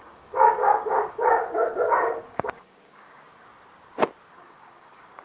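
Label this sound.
dog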